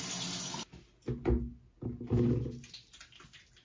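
Bathroom sink tap running in a steady stream, shut off abruptly about a second in. Then two short wet squelches, followed by the faint crackle of wet, soapy hands rubbing together.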